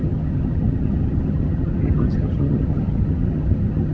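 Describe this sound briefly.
Steady low roar of jet engines and rushing air inside an airliner cabin, with a steady hum underneath, as the plane climbs out of the cloud.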